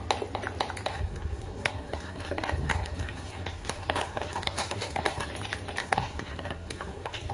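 Spoon beating thick flour-and-egg batter in a glass bowl: a quick, irregular run of small clicks and scrapes as the spoon strikes and drags against the glass.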